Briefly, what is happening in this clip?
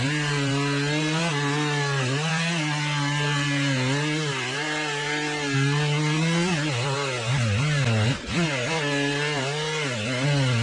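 Stihl 661 two-stroke chainsaw with a 36-inch bar, run on an Alaskan chainsaw mill, working under load as it rips a slab along a log. The engine note wavers with the load.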